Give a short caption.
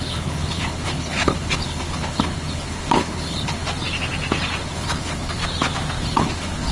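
Tennis balls struck by rackets during a rally.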